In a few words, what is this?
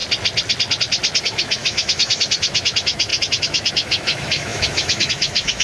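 bulbul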